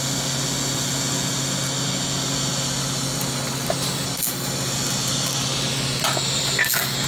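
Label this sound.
TIG welder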